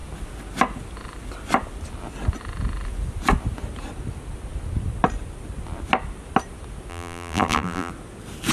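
Cleaver slicing an onion and striking a wooden chopping board: about ten sharp chops at irregular spacing, roughly one a second, some in quick pairs.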